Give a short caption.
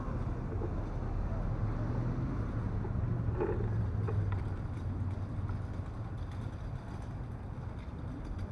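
Street traffic: a steady low rumble of engines and tyres.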